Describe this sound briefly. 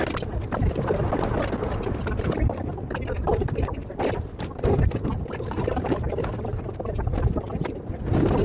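Irregular knocks and clunks from a cargo van being loaded, over steady outdoor background noise, with faint voices now and then.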